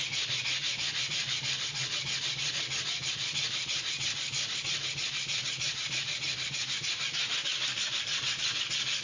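A strip of sandpaper held on a rubber door wedge, rubbed rapidly back and forth along a rusty knife blade at about five strokes a second: hand-sanding the rust off the blade.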